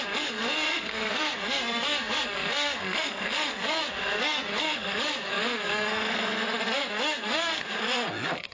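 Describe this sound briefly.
Traxxas T-Maxx nitro RC truck's small two-stroke glow engine, heard from a camera mounted on the truck, revving up and down over and over.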